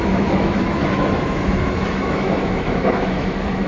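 Train running at a station platform: a steady dense rumble with a constant low hum.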